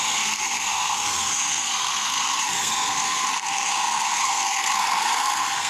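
Battery-powered toy train running around a plastic track: its small motor and gears give a steady mechanical whir with a fine, rapid ticking.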